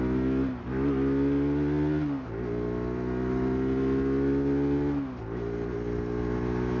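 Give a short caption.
Bajaj Pulsar RS 200's single-cylinder engine through its stock exhaust, first falling in pitch as the bike slows off the throttle.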